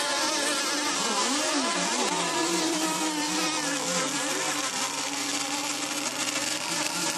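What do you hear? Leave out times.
Racing motorboat engine running on the water.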